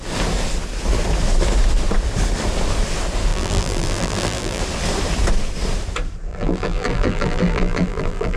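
A duvet rustling loudly as a hand handles and pushes it about close to the microphone. About six seconds in, this turns into a run of quick crackling rustles.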